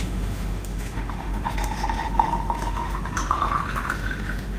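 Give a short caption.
Chocolate milk poured from two paper cartons into a glass jar, faint.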